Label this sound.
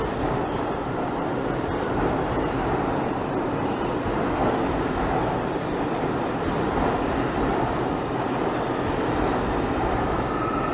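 subway train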